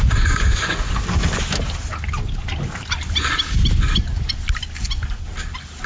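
Wind gusting on the microphone over open water, with faint bird calls and a single sharp knock about four and a half seconds in.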